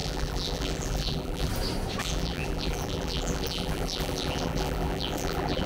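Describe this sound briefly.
Small birds chirping in many quick, short calls over a steady low background rumble.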